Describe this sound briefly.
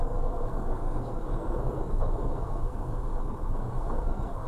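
Class 628 diesel railcar running along the line, heard from the driver's cab: a steady engine drone mixed with wheel-on-rail rumble.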